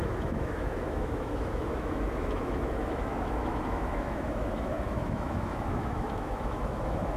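Steady, distant jet rumble from a Boeing 777F's two GE90 turbofans at approach power on final approach.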